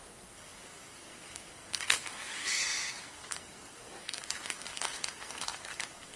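Thin clear plastic bags crinkling as they are handled: quiet at first, then a sharp crackle about one and a half seconds in, a brief rustle, and scattered small crackles after.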